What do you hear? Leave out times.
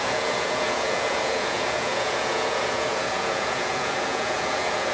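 Small handheld pet hair dryer running steadily, a rush of air with a faint motor whine, blowing over a damp Pomeranian's coat.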